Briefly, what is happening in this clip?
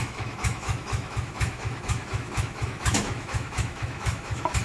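Sawmill engine idling with a steady, rapid, even beat, with a few sharp knocks now and then.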